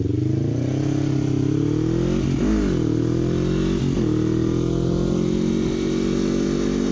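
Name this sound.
ATV engine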